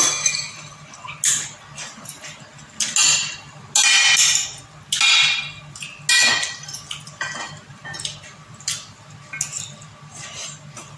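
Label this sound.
cutlery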